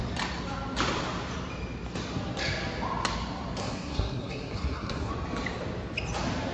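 Ball game on an indoor court: sharp hits or bounces of a ball at an uneven pace, roughly two a second, mixed with short sneaker squeaks on the floor.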